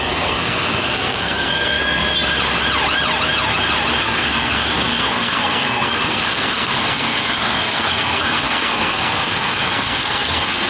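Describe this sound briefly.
Steady heavy rain hiss.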